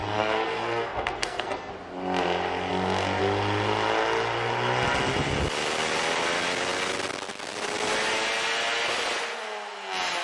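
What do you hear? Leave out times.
The 2018 Honda Civic Type R's turbocharged 2.0-litre four-cylinder, breathing through an aftermarket PRL downpipe and front pipe, is run hard on a chassis dyno during a power pull, its note rising and falling several times.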